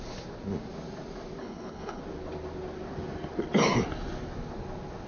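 Steady indoor background hum, with one short, loud noise about four seconds in.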